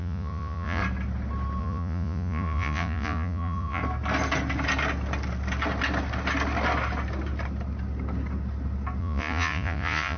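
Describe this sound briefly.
New Holland 50.2 mini excavator's diesel engine running steadily while its bucket tips and drags split firewood, the logs clattering and knocking together in several bursts.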